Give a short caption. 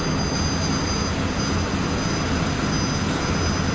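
Sabreliner's #2 jet engine running steadily, heard inside the cockpit: a constant low roar with a steady high-pitched whine on top.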